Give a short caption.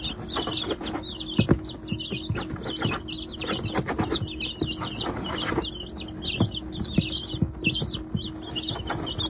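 A brood of 19-day-old chicks peeping continuously in a dense chorus of high chirps, with many quick taps of beaks pecking at feed and bedding.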